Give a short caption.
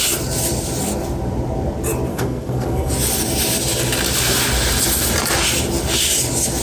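Fingers rubbing and crumbling small molded cones of dyed baking soda, a faint dry gritty scratching that comes in stretches with short pauses.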